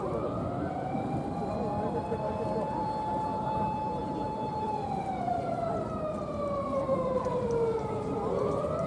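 A siren wailing slowly: one long rise, a held tone for several seconds, a slow fall, then rising again near the end.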